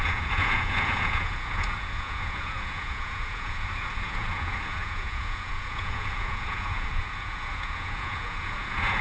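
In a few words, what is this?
wind noise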